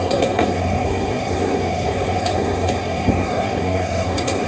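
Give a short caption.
Computer mouse button clicking while the installer is opened and its menus are worked.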